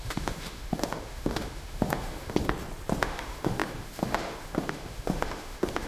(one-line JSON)
{"title": "Ecole d'Art de Saint-Nazaire, France - Intercours", "date": "2015-11-09 19:00:00", "description": "Prise sonore d'un élève marchant d'un cours à un autre à l'Ecole d'Art", "latitude": "47.27", "longitude": "-2.21", "altitude": "13", "timezone": "Europe/Paris"}